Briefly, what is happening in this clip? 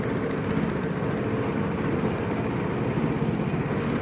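The engine of a homemade skid-steer all-terrain vehicle running steadily.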